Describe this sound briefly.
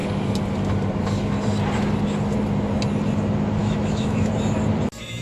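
Road and engine noise inside a moving car: a steady rushing drone with a low hum.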